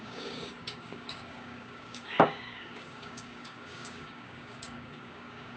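Tableware being handled: a few light clicks, then one sharp knock with a short ring about two seconds in, as a soup bowl with a metal spoon in it is set down on a table.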